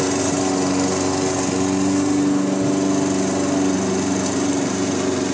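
Walk-behind push lawn mower's small engine running steadily while cutting grass, an even hum that holds the same pitch throughout.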